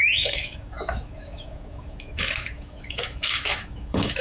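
Two quick rising tones at the very start, then faint scattered rustling and a louder crinkle of a clear plastic bag near the end.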